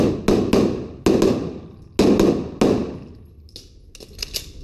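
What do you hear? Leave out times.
Dozens of gunshots fired in quick strings of two to four, with short pauses between strings.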